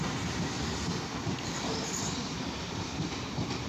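Class 395 Javelin high-speed electric train pulling away, its running noise on the rails slowly fading as it recedes.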